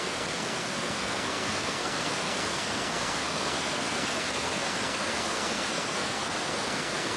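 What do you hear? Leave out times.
River water rushing in white-water rapids through a narrow rock gorge at a waterfall: a steady, loud, unbroken rush. The river is running high, swollen after a typhoon.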